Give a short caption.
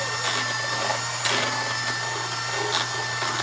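Electric hand mixer running steadily on low speed, its beaters whirring through a wet mix of melted butter, eggs and vanilla, with a few light ticks along the way.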